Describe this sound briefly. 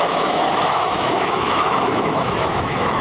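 Avro Vulcan XH558's four Rolls-Royce Olympus turbojets, a loud, steady jet rumble as the delta-wing bomber flies low past and banks overhead.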